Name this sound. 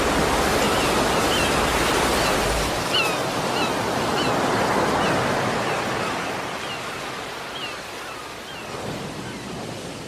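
ocean waves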